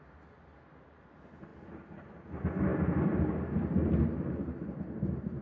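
Thunder following a lightning strike: a rumble builds about two seconds in, turns loud for a couple of seconds, then slowly dies away.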